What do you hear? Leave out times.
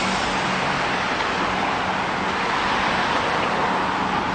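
Road traffic on a busy city street: cars and other motor vehicles passing.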